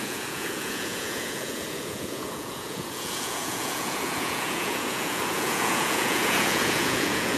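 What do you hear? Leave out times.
Ocean surf: small waves breaking on a sandy beach and washing up the sand.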